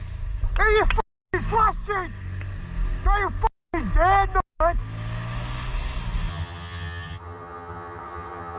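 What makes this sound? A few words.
motorcycle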